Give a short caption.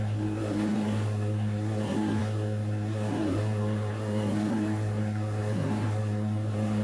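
Engines and propellers of a small twin-turboprop plane climbing after takeoff, heard from inside the cabin: a loud, steady drone with a slow, regular throb.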